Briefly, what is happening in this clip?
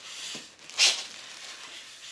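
Box packaging rustling and scraping in irregular bursts as a display base is pulled out of it.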